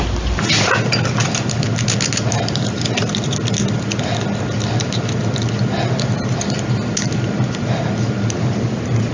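Mini tubing cutter being turned around a 10 mm brass tube to cut it: faint, irregular metallic clicks and light scraping from the cutter and tube, after a brief louder knock at the start.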